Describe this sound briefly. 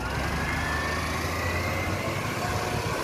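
Iveco side-loader garbage truck driving past.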